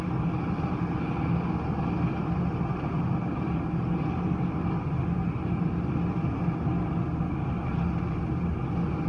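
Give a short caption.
Helicopter hovering close by, a steady drone of rotor and turbine.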